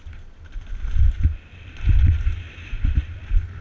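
Mountain bike riding down concrete stairs: a series of heavy thuds as the wheels drop off the steps, the loudest a little after two seconds, over the rattle of the chain and drivetrain.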